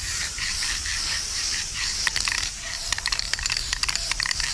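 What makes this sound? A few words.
spray can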